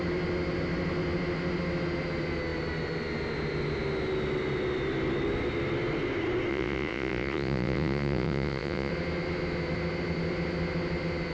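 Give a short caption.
Syma X5C quadcopter's small brushed electric motors and propellers whining, heard close up through the drone's own onboard camera.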